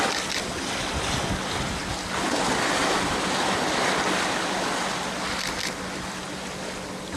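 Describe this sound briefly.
Bigg's (transient) killer whales surfacing close by.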